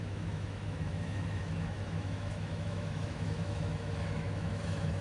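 Steady low hum of background noise, even throughout with no clicks or claps.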